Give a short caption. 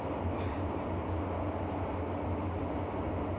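Running noise inside a moving MTR M-Train carriage.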